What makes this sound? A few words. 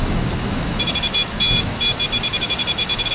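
thunderstorm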